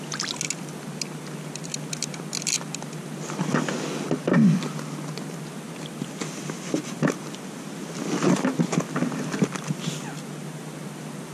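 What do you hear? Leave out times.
Scattered light clicks and a few louder knocks and slaps as a smelt is jigged up through a hole in the ice and handled.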